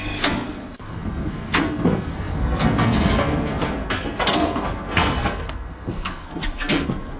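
Micro Balers TC20 twin-chamber baler's single-phase electric motor humming steadily, then cutting out under half a second in. Irregular metal clanks and knocks follow as the steel chamber door's latches are worked and the door is swung open.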